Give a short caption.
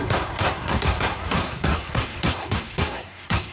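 Gunfire.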